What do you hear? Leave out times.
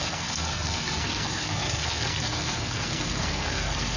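Water draining out of a water tank, running steadily from the drain pipe and splashing onto a wet concrete floor.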